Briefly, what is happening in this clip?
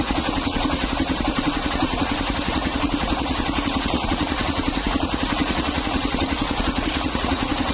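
Engine of a mobile circular sawmill running steadily and belt-driving the saw blade as it cuts old coconut wood into planks.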